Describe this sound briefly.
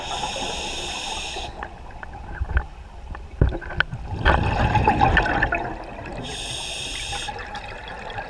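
Scuba diver breathing through a regulator, heard underwater through the camera housing.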